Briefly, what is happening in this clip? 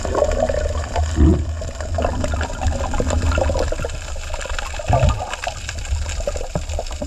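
Underwater sound through a camera housing on a night dive: a steady low rumble of water moving against the housing, with scattered knocks and swishes from the diver's movement.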